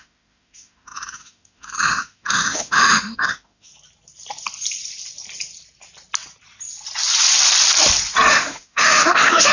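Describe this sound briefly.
Long-tailed macaques calling.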